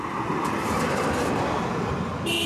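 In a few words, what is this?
vehicle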